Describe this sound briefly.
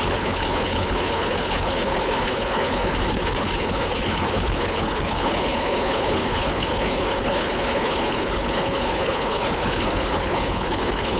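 Motorcycle engine running steadily at cruising speed, loud and unchanging, with a steady rush of wind and road noise.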